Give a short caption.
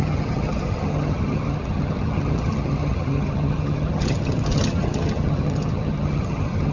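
Road traffic: a steady low hum of motor vehicle engines in heavy, slow traffic, with a few brief clicks.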